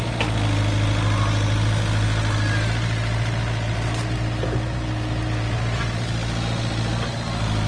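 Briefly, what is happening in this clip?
Hitachi mini excavator's diesel engine running steadily while it works in mud.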